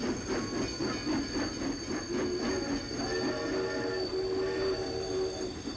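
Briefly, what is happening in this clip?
Battery-powered toy Thomas the Tank Engine running along plastic track: a steady high whine over a fast, even rattle.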